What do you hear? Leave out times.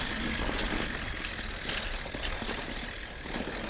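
Wind buffeting the microphone and rumble from a moving ride, with scattered knocks from bumps along the way.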